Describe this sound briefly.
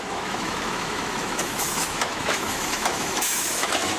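Automated side-loading recycling truck with an Elliptical body working the curb: its engine runs while the hydraulic arm lifts and dumps blue recycling carts.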